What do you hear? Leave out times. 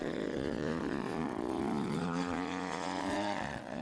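The GP-123 engine of a Pilot-RC 103-inch Laser aerobatic RC plane running in flight, its propeller drone rising and falling in pitch again and again as the throttle and the plane's distance change through the manoeuvres.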